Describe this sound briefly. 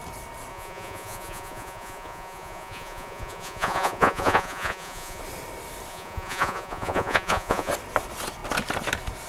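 Paper rustling and crackling as a printed book page is lifted, folded and laid flat on a cutting mat, in two spells.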